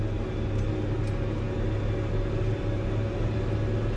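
John Deere 4450 tractor's six-cylinder diesel running steadily while pulling a forage chopper, a constant low hum with a few held tones above it.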